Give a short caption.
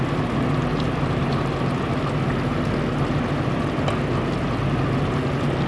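Steady hiss with a low hum from stovetop cooking of chicken in a steel pot.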